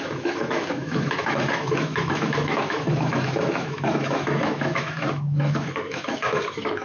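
Metal wire whisk beating a yogurt and spice marinade in a plastic bowl: rapid, continuous clicking and tapping of the wires against the bowl, with a short pause a little past halfway.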